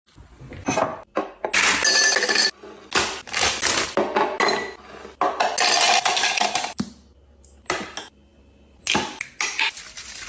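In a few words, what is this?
ice cubes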